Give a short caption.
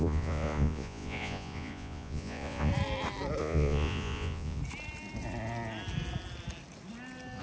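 A flock of sheep bleating, many short overlapping calls at different pitches.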